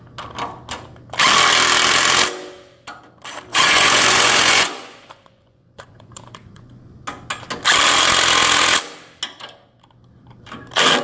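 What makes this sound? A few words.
power tool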